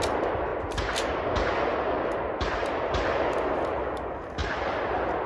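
Handgun shots: about eight sharp reports at irregular spacing, each with a short ringing tail, over a steady background noise.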